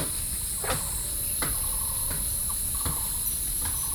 walking in the Hiking trails, Cicadas, Frogs, Sony PCM D50 + Soundman OKM II